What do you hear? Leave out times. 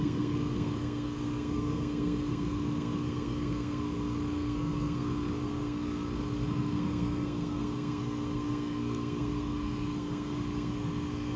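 A steady, unchanging hum made of several held tones over a low rumble, with no clear clicks or other events.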